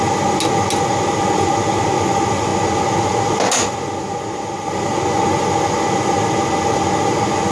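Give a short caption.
Steady shop hum with a faint steady tone.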